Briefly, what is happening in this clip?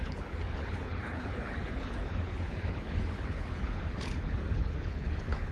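Road traffic with cars driving slowly past close by, a steady low rumble of engines and tyres.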